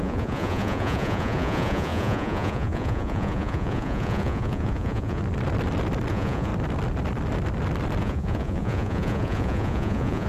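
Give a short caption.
Wind noise from riding a motorcycle at highway speed, a steady loud buffeting on the microphone with engine and road noise mixed in.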